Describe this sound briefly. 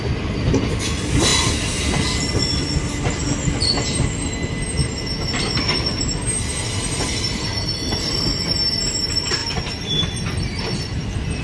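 Passenger train coaches rolling past with a steady low rumble and scattered wheel clicks.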